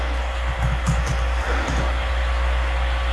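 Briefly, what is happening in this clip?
Typing on the keyboard of a white 2009 MacBook.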